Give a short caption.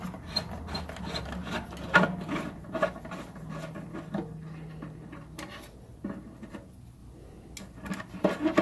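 Handling noises: irregular rubbing with scattered clicks and light knocks.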